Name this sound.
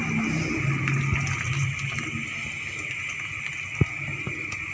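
boiling water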